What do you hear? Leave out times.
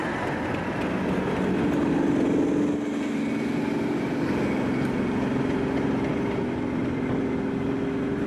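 Diesel locomotive's engine running hard as it hauls a train of coaches out past the platform.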